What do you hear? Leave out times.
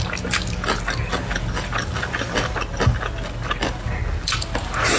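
Close-miked eating of cold wide noodles (liangpi in sesame sauce): wet chewing with many sharp mouth clicks.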